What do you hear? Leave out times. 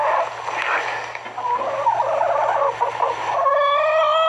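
Chickens squawking in a run of loud, wavering calls.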